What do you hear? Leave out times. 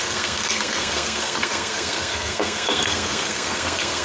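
Minced-meat koftas deep-frying in medium-hot oil in a kadhai.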